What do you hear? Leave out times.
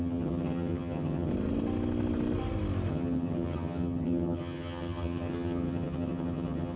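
Enduro dirt bike engine heard from on the bike, revving up and down with the throttle while riding slowly over rocks.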